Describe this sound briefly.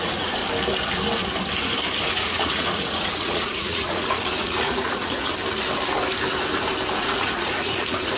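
Bath tap running steadily, its stream pouring into a partly filled bathtub, with a few brief knocks along the way.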